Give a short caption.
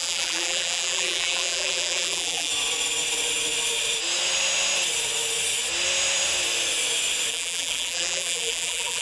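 Angle grinder cutting 16-gauge sheet steel, its motor whine dipping again and again as the disc bites into the metal.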